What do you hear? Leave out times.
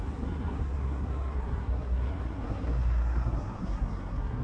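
Street traffic: a motor vehicle drives past.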